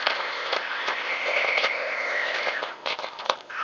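Heng Long 1/24 RC tank's small electric drive motors and gearboxes whining as it drives over dirt, with light clicking from the plastic tracks; the whine drops out briefly about three seconds in. The motors are running slowed, fed through voltage-dropping diodes.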